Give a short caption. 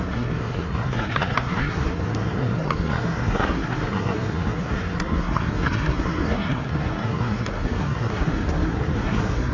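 Water lapping and splashing against a small boat moving over calm sea, with small irregular splashes over a steady low rumble.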